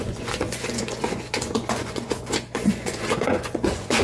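Cardboard packaging of a mini waffle maker being handled: flaps bending and a paper insert rustling and scraping, with scattered light taps and clicks. The loudest knock comes about three and a half seconds in, and another near the end.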